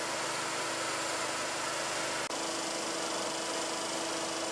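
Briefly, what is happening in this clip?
J.P. Sauer WP311L ship's piston air compressor running steadily: a loud, even machine noise with a strong constant hum.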